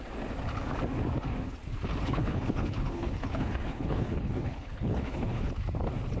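Wind rushing over the microphone as a mountain bike rolls fast down a dirt trail, with steady tyre noise and many small rattles and knocks from the bike over the bumps.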